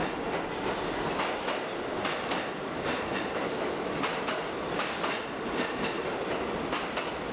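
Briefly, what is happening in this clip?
R46 subway train pulling out of the station.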